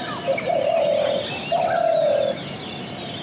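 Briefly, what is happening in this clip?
Several forest birds calling.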